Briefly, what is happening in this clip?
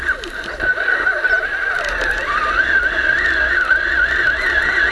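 Electric motor and gear drive of a radio-controlled off-road truck whining continuously, the pitch wavering up and down as the throttle is worked, over rumble from the truck bouncing across the trail.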